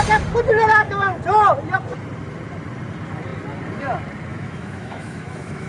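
Raised voices for about the first two seconds, then a steady bed of outdoor street noise.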